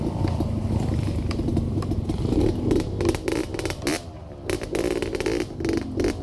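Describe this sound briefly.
Dirt bike engines running at low speed on a rough trail, the revs rising and falling.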